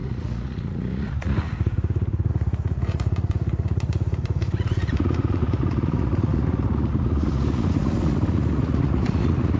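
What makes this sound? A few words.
dirt bike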